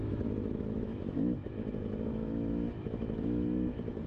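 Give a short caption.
KTM 300 XC's two-stroke single-cylinder engine revving up and down over and over as the throttle is worked, never settling to a steady speed.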